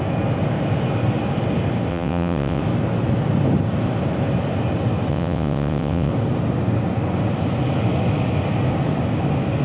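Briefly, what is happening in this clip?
Boeing 777-9's twin GE9X turbofan engines running steadily at taxi power: an even jet rush with a thin high whine on top.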